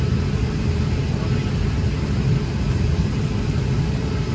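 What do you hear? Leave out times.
Jet airliner cabin noise while taxiing: a steady low rumble from the engines and airframe, with a steady hum running through it.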